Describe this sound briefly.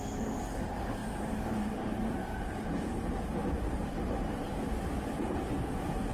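Running sound inside a JR East E231 series 1000 motor car (MoHa E231, Hitachi IGBT-VVVF): a steady rumble of wheels and running gear on the rails.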